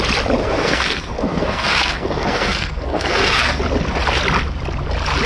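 Spinning reel being cranked to retrieve a cast lure, a soft whirring swish that swells and fades about once a second.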